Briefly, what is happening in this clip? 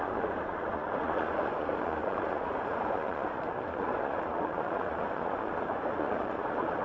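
Steady rush of flowing water on a waterslide, an even noise with no breaks.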